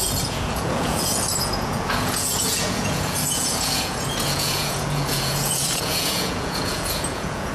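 Broken glass crunching and clinking underfoot, in short irregular crunches about once a second, from shattered windows in a shell-damaged building.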